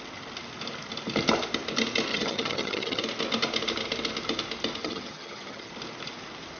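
Eggs rattling and knocking against the bottom of a pot of boiling water: a dense, fast clatter that swells and then eases off. Near the end come a couple of sharp cracks of eggshell being peeled.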